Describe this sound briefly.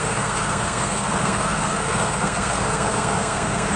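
Engine-driven corn sheller running steadily at full speed while corn cobs are fed into its hopper, the engine and threshing drum making a constant drone with a steady high whine.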